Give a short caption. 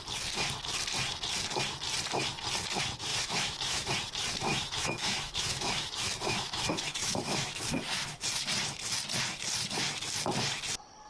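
Stone roller rubbed back and forth on a flat grinding stone (ammikallu), grinding grated coconut and red chilli into a coarse paste: a fast run of gritty scraping strokes.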